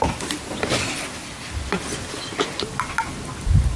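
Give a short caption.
Scattered small clicks and light taps of a plastic oil bottle and a glass cup being handled while cooking oil is poured.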